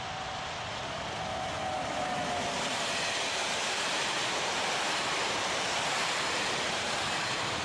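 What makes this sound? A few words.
freight train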